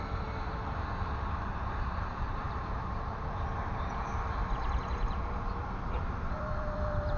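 Wind rumbling on the microphone, over the faint steady whine of a distant RC plane's AXI brushless motor and propeller. The whine drifts slowly lower in pitch and then steps slightly higher near the end as the plane changes course or speed.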